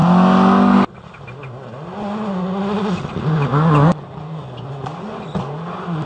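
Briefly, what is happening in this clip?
Rally car engines revving hard.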